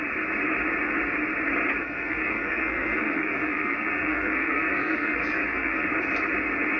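HF transceiver receiving steady static hiss on the 80-metre band between transmissions, with no station talking. The hiss is cut off above the voice range by the receiver's sideband filter.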